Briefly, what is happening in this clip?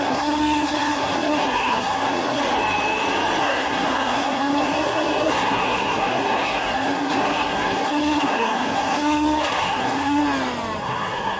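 Countertop blender motor running at full speed, blending a red fruit smoothie.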